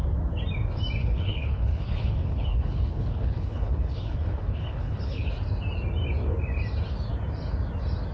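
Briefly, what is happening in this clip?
Small birds chirping in many short, quick calls throughout, over a steady low rumble of suburban background noise.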